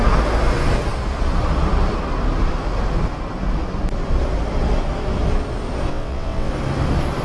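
Street traffic noise: a steady, loud, low rumble of road traffic.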